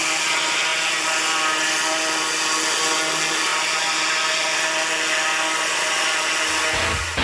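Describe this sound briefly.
Hot-water pressure washer running, its wand blasting a steaming high-pressure spray onto steel excavator tracks: a steady hiss over the steady hum of the machine.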